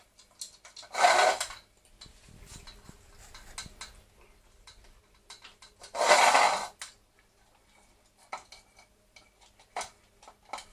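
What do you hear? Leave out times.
Two cats eating together from one bowl: faint scattered clicks and rubbing of food and bowl.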